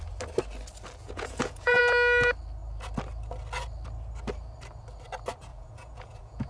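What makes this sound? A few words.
metal detector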